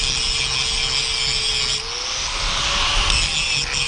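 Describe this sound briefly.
Electric angle grinder grinding a V-groove into a crack in a cast iron pump housing, ready for brazing.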